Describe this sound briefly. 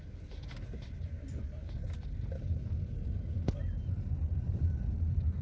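Steady low rumble of a car in motion, heard from inside the vehicle: engine and road noise, with a couple of faint clicks.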